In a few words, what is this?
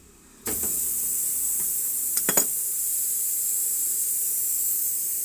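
refrigerant gas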